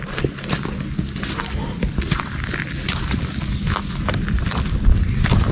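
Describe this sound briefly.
Footsteps crunching on dry eucalyptus leaves and bark litter, an irregular run of short crackles.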